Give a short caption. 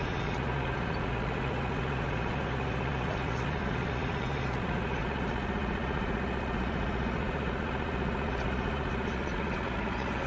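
Tractor engine running at a steady speed, a continuous low drone.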